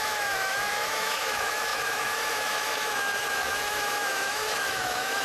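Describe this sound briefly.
Cordless electric chainsaw whining as it spins up.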